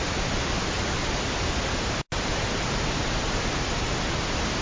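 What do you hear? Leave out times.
Pink noise test signal: a steady, even hiss across all pitches.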